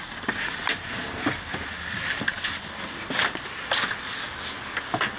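Footsteps and scuffs on a debris-strewn floor: a handful of short, irregular knocks over a low background hiss.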